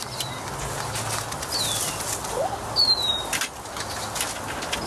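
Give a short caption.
Chickens dust bathing in dry coop bedding, with scattered scratching and rustling. Several short, high bird chirps that fall in pitch come through, over a steady low hum.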